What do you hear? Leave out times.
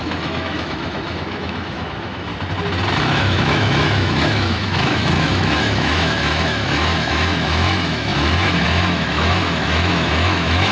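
Honda TMX 125 Alpha's single-cylinder four-stroke engine idling.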